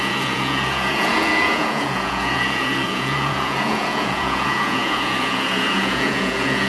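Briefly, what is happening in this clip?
Sanitaire SC886 commercial upright vacuum running steadily with a high motor whine while its brush roll works over dirty carpet.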